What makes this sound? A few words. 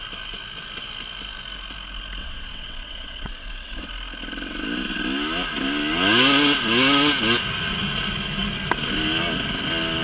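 dirt bike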